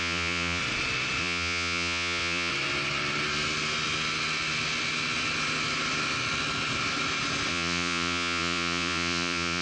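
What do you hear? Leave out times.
Polaris Trail Blazer ATV engine running steadily while riding along a dirt trail, its pitch dipping and rising slightly with the throttle.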